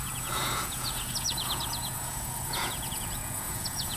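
Birds chirping in short, quick runs of high notes, several times over, above a low steady hum.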